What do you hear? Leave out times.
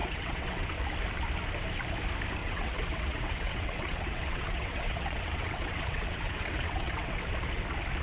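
Thin fountain jet pouring steadily into a pond: an unbroken trickle and splash of falling water.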